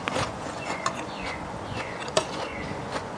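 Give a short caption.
Close-miked chewing of crunchy food, crisp lettuce leaf among it.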